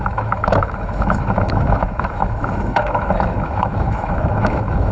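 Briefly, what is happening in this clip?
Mountain bike riding fast down a dirt forest singletrack: a steady low rumble of tyres on the trail, with frequent sharp clicks and knocks from the bike rattling over bumps.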